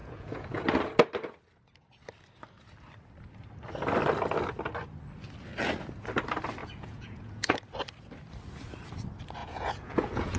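Mechanic's creeper rolling and scraping on its casters as a person lies back on it and slides under a truck, with scattered knocks and clatters and handling noise from the camera held in hand.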